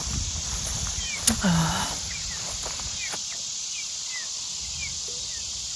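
Young chickens peeping: short falling chirps every second or so over a steady outdoor hiss. About one and a half seconds in there is a sharp click and a brief low voice sound.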